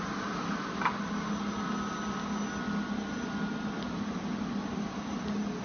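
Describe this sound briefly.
Table saw with a dado blade running.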